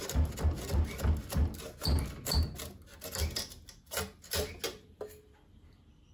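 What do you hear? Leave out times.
Hand saw cutting through a round wooden dowel in quick, steady back-and-forth strokes.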